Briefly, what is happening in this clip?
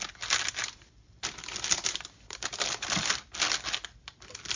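Clear plastic bags holding a plastic model kit's runners crinkling as hands lift and shift them in the cardboard box.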